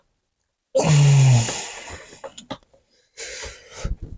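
A man sighs about half a second in, his voice falling in pitch. Light clicks and knocks follow as model railway track pieces are handled and fitted together.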